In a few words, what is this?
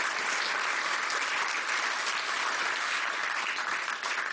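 audience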